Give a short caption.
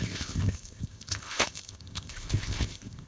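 Wet mud squelching and sloshing as hands dig and grope through it, uneven and irregular with scattered sharp wet smacks.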